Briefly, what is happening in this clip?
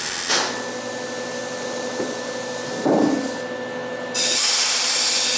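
MIG welder arc crackling and hissing while plug-welding a 14-gauge bumper brace bracket through the trunk pan into the frame rail.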